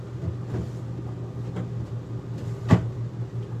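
Low steady kitchen hum with a few faint handling clicks and one sharp knock about three seconds in, as things are put away.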